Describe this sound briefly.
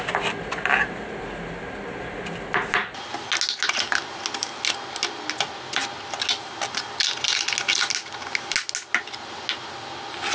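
Kitchen knife slicing cucumber on a plastic cutting board: many sharp, irregular taps of the blade hitting the board.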